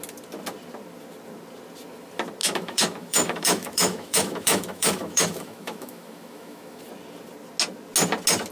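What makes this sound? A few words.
hammer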